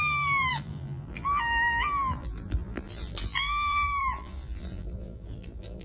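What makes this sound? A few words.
cat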